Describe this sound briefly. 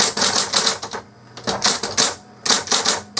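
1969 Royal Apollo 10 electric typewriter being typed on: quick runs of keystrokes clacking the typebars against the platen, broken by short pauses, with the motor barely audible beneath them.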